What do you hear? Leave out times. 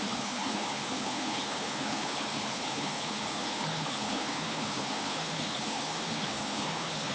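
Supercharged drag-boat engine running steadily at idle, loud and unbroken, just after being primed and started.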